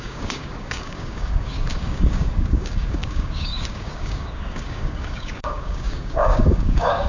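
Footsteps at walking pace on a concrete footpath, with a dog barking twice near the end.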